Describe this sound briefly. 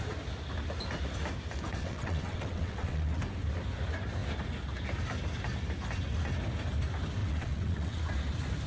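Freight train cars rolling past.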